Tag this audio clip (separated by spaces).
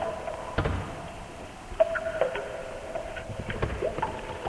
ambience background-sound